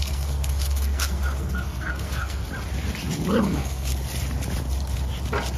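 Golden retriever puppies playing on dry leaf litter: a quick run of five short high squeaks, then one louder puppy yip about three and a half seconds in, over light rustling and scuffling of paws in the leaves.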